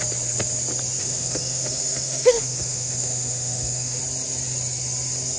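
Insects chirring steadily in a high-pitched, continuous drone, over a low, steady hum. A brief, sharp sound stands out about two seconds in.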